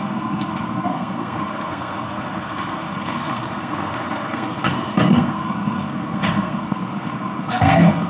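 Glass pot lid with a metal rim knocking against an aluminium cooking pot: a few clinks around four and a half seconds in, then a louder clatter near the end as the lid is set back on. Beneath it is a faint, steady sound of the pot simmering.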